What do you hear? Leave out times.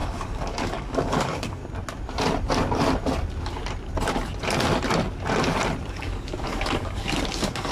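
Plastic bag of potting soil crinkling and rustling irregularly as it is handled and tipped over a flower pot.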